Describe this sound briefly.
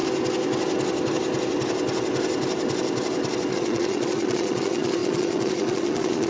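Class 31 diesel-electric locomotive's English Electric 12SVT V12 diesel engine idling steadily shortly after start-up, with one strong unchanging droning note.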